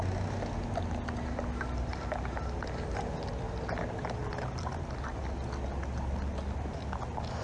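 Dog eating small treats, scattered sharp clicks and crunches of chewing over a steady low outdoor rumble.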